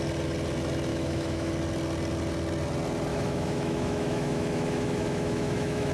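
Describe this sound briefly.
Piper Super Cub bush plane's engine and propeller droning steadily, heard from inside the cabin as the plane takes off from a gravel strip and climbs out. The drone is steady.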